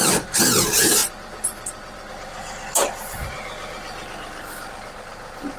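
Cordless drill running in two short bursts, its pitch shifting as it backs a screw out, then a single sharp click about three seconds in.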